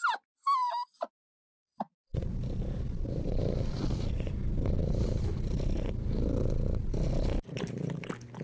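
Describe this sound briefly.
Domestic cat purring in a steady rhythm.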